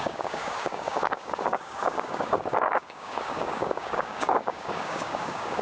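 Wind buffeting a handheld camera's microphone outdoors, in irregular gusts over a steady outdoor rumble.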